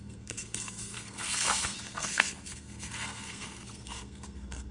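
Paper book pages rustling as a page is turned and the book is handled, with a couple of brief sharper crackles of paper about two seconds in.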